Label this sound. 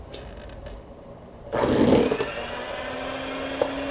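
hand mixer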